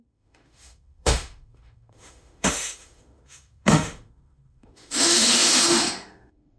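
Bagged sand, plaster and concrete mix dropped one at a time on a concrete floor: three thuds about a second and a half apart. Then a longer scraping rush of about a second as a galvanized metal bucket is set in place.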